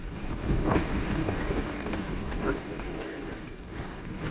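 Mountain bike rolling over a rough forest trail: a steady rumble of tyres on dirt and roots with rattles from the bike, and a sharp knock about a second in.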